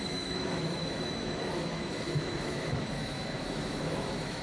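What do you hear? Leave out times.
GFJ-90KW high-speed mixer running steadily, its mixing blade spinning in the drum with a steady high-pitched whine over the machine noise.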